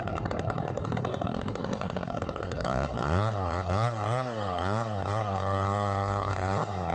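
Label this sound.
chainsaw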